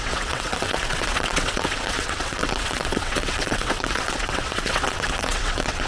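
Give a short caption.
Rain falling on an umbrella overhead: a dense, irregular pattering of sharp drop hits over a steady hiss of rain.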